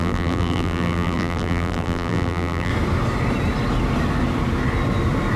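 Steady rumble of a passing diesel-hauled passenger train, with a few faint, short, high clicks and squeaks over it.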